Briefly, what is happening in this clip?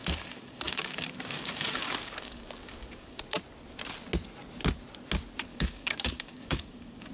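Dry wood cracking.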